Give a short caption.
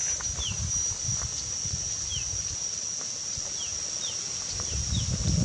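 Outdoor ambience.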